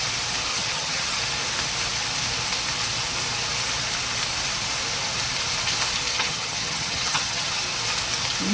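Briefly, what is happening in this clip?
Slices of pork jowl sizzling steadily as they fry in a pan.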